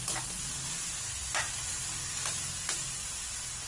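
Goat meat sizzling as it sautés in oil in a stainless steel pot, stirred with a metal spoon that clinks against the pot four times.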